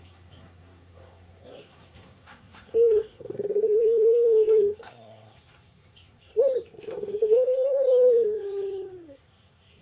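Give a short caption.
Male puter pelung (ringneck dove) giving its bowing courtship coo.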